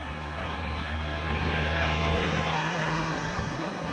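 A car driving past on the road alongside, its engine hum and tyre noise swelling to a peak about two seconds in and then fading away.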